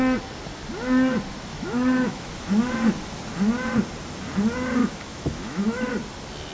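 Cattle mooing: seven short calls in a steady rhythm, a little under one a second, each rising and then falling in pitch. A longer, different call begins near the end.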